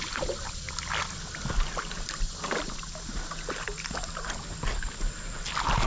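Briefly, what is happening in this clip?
Irregular splashing and sloshing of shallow river water.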